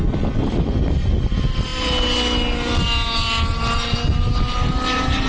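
Wind rumbling on the microphone, with the rotor and motor whine of an Align T-Rex 700 radio-controlled helicopter coming in about one and a half seconds in. The whine sinks slightly in pitch, then fades near the end.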